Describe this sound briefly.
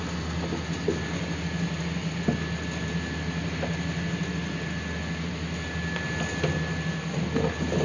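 Detergent bar making machine running with a steady low hum and a thin high whine.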